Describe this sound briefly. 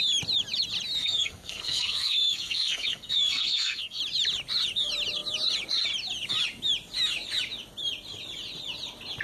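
A brood of four-week-old Light Sussex chicks peeping: many overlapping short, high chirps, each falling in pitch.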